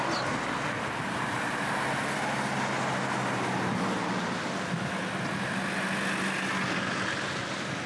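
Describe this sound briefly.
Road traffic.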